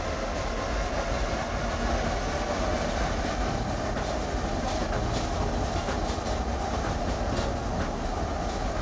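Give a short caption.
Paris Métro train running, heard from inside the carriage: a steady rumble and hum of the wheels on the rails, with scattered clicks and clacks.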